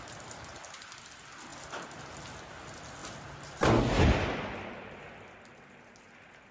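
A single rifle shot from a Seekins Havak PH2 bolt-action rifle in 6.5 Creedmoor about three and a half seconds in, with a weaker second crack a moment later and the report dying away over a second or so. A faint click follows near the end.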